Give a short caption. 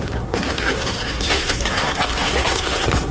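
Long green latex modelling balloons being handled and twisted.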